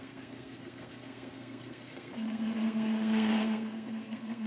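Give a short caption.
Metal lathe starting up and turning a four-jaw chuck.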